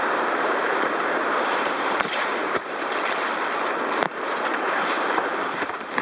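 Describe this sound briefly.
Whitewater rapids rushing and splashing around a kayak, close to a deck-mounted camera, with spray washing over it; the rush is steady and loud.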